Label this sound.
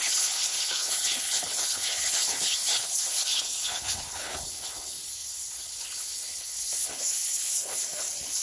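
steam cleaner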